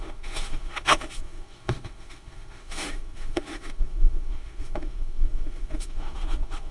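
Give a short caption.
Metal clicks and scrapes as a diesel air heater's corrugated metal exhaust pipe and its hose clamp are worked loose by hand.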